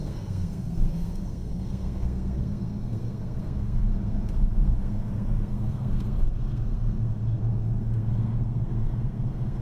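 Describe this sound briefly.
A car's engine and road noise heard from inside the cabin through a dashcam, a steady low drone that shifts slightly in pitch as the car moves along, with a few faint ticks.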